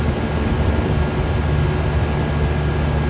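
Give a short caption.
Vintage 1980 Lennox HS9 central air conditioner outdoor unit running: a steady low hum from the compressor under the rushing air of the condenser fan. The sound grows slightly louder in the later part.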